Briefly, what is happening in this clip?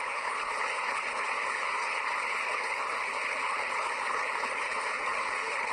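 A large outdoor crowd applauding steadily.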